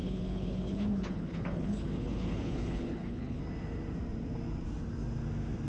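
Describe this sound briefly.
Jerr-Dan rollback tow truck's winch pulling a car up the tilted steel bed, over the steady running of the Freightliner's diesel engine.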